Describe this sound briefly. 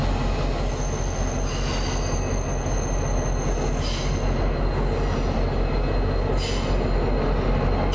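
Amtrak passenger train with fluted stainless-steel cars passing close by at speed: a steady rumble and rush of wheels on rail.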